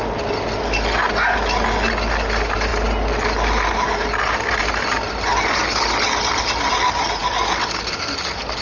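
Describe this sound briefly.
Rail bike, a bicycle with an outrigger arm, rolling along steel rails: a steady rattle of wheels and frame, with a few sharper knocks.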